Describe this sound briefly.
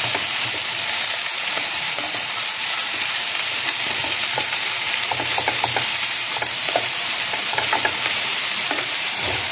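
Steady sizzle of noodles, shrimp and egg frying in oil in a pan, with short scrapes of a wooden spatula as the rice vermicelli is stirred in.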